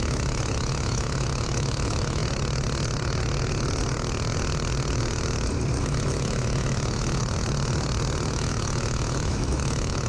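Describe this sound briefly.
Go-kart's Honda 5.5 hp single-cylinder engine running steadily under way, heard loud and close from an onboard camera on the kart.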